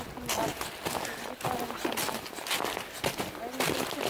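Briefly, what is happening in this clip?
Footsteps of people walking through dry fallen leaves, the leaf litter crunching and rustling with each step at a steady walking pace.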